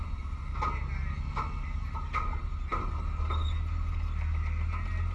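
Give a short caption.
Flakpanzer Gepard tracked anti-aircraft vehicle driving past on a steel pontoon bridge.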